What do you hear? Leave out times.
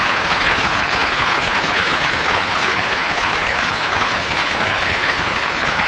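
Audience applauding.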